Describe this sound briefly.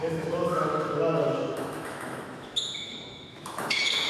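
Table tennis ball bouncing and being struck. There are a few single ringing bounces as the players get ready.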